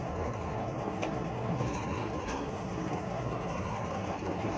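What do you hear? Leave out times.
A fishing boat's engine running steadily, a constant low drone.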